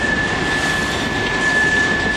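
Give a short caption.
Freight train of covered hopper cars rolling through a curve, steel wheels rumbling and clicking over the rail.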